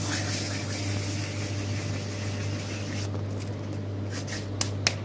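Dried mint leaves crumbled between rubbing palms, a dry rustling that fades within the first second. Then faint soft sounds of fingers working a wet dough mixture in a bowl, with a few short sharp clicks about three to five seconds in.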